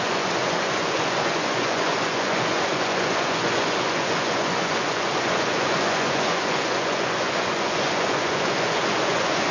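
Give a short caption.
Mountain creek water pouring over a boulder into a small chute, a steady rushing and splashing.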